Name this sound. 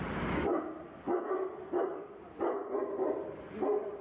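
dog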